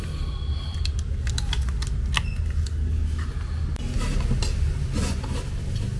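Small clicks and taps as a kiridashi-style knife with a wooden handle is turned in the hands, then from about four seconds in, its blade scraping and shaving a strip of hardwood, over a steady low rumble.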